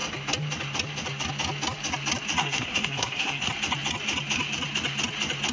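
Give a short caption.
Small boat engine running steadily with an even, unbroken beat.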